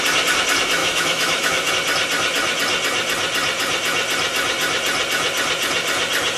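Homemade four-stroke engine built from a two-cylinder air compressor, turned over by an electric motor through a belt, running with a rapid, even mechanical clatter and hum. Near the end the sound grows louder and a pulsing, beat-like tone comes in.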